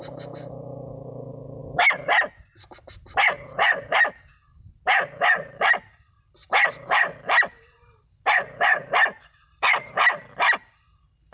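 A puppy barking in quick bursts of two or three high-pitched barks, a burst about every second and a half. A low steady hum sounds before the first burst, which comes about one and a half seconds in.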